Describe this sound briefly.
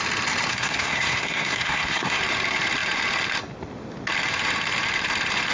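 Minolta Autopak-8 D6 Super 8 cine camera's motor and film-advance claw running steadily with the cartridge chamber empty, in two runs.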